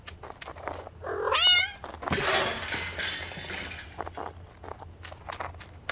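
A cat's yowl that rises and wavers in pitch about one and a half seconds in, followed by a louder burst of rushing noise that dies away over about two seconds.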